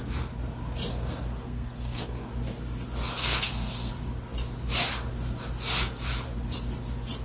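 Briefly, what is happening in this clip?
Grooming scissors snipping through a puppy's long coat, blending a three-quarter inch cut on the legs: faint, quick, irregular snips with short pauses between runs.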